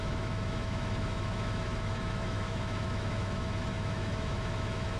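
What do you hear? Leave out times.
Helicopter cabin noise: the steady drone of the engine and rotor, with a constant high whine over it.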